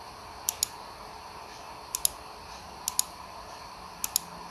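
Computer mouse button clicked four times, about once a second, each click a quick press-and-release double tick.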